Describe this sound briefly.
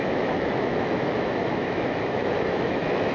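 Motorcycle on the move: a steady, unbroken rush of wind and engine noise.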